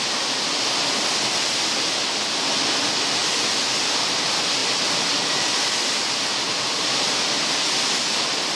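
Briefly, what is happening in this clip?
Loud, steady rushing hiss of machinery running in a factory hall, unchanging in level throughout.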